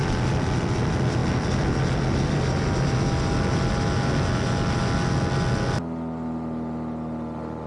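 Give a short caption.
Small aircraft motor and propeller running steadily in flight, with heavy wind noise.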